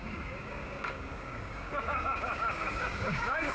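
Electric motors of small racing go-karts whining, the whine rising and falling in pitch in repeated swoops from about halfway in and growing louder toward the end, over a steady background noise with one sharp click early.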